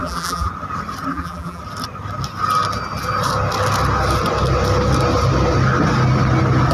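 Small scissors snipping through folded tissue paper, with light paper rustling and a run of short crisp clicks. A low steady hum grows louder in the background from about halfway through.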